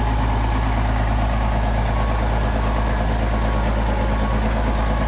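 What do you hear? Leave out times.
Caterpillar 977L crawler loader's diesel engine running steadily.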